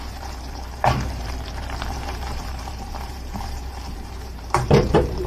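Hot caramel with a knob of butter bubbling and sizzling in a stainless-steel saucepan as the pan is swirled off the heat. There is a single sharp knock about half a second in, and a quick run of about six knocks in the last two seconds, which are the loudest sounds.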